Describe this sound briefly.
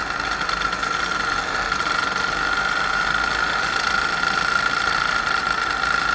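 Small moped engines running steadily, a constant high engine whine over the hum of many bikes riding together.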